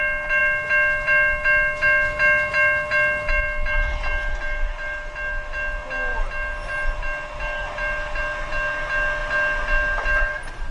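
Railroad grade-crossing warning bell ringing in a steady, fast rhythm of about two to three strokes a second, stopping about ten and a half seconds in, over the low rumble of a slowly moving freight train.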